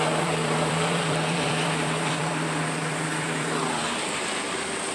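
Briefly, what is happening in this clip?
NYPD police helicopter flying low overhead.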